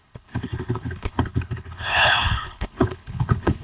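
Typing on a computer keyboard: a quick, uneven run of key clicks while code is edited, with a brief hiss about halfway through.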